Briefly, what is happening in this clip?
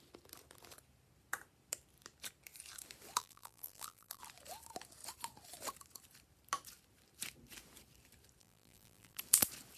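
Glossy glitter slime being handled: scooped out of its jar, pressed and stretched by hand, giving bursts of sticky crackling clicks with quieter stretches between.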